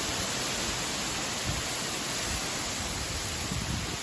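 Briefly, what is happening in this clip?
Hurricane rain falling hard, a steady hiss.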